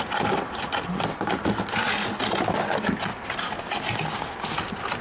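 Cardboard packaging rustling, with irregular clicks and light clinks of small metal fittings as a welding gas regulator is handled and unpacked.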